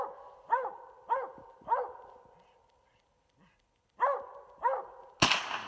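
Coonhound barking up at a treed raccoon, four barks then two more after a pause. Then a single loud gunshot, fired at the raccoon in the tree, cracks out about five seconds in and echoes away.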